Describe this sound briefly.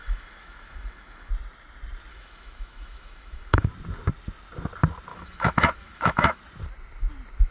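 Steady rush of a small waterfall spilling from a culvert into a creek.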